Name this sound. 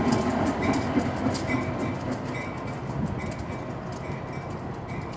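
diesel locomotive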